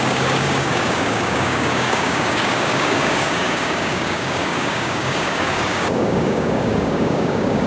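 Sea surf washing over a rocky shore, a steady rushing noise. About six seconds in it turns duller and lower for a couple of seconds before the hiss returns.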